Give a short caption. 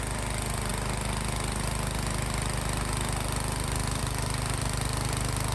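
Snapper 1030 two-stage snowblower running steadily under load while its auger and impeller chew through heavy, saturated wet snow and throw it from the chute.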